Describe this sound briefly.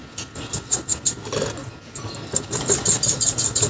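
Wire balloon whisk beating oil into thin cake batter in a glass bowl.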